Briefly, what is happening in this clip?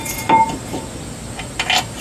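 A few light metallic clinks, two of them with a brief ring, as a brake caliper bracket is handled and set over the front rotor.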